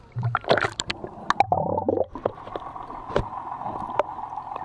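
Water splashing and gurgling as a handheld camera is plunged into the sea, then the muffled sound underwater: a steady hum with scattered clicks.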